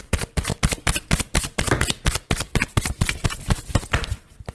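Tarot deck being shuffled by hand: a rapid run of card-on-card flicks at about eight a second, with one sharper snap about four seconds in, after which the flicks thin out.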